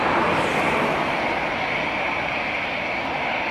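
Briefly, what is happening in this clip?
Airbus A320's twin CFM56 turbofan engines running as the airliner rolls down the runway away from the listener, a steady jet rush with a high whine, slowly fading.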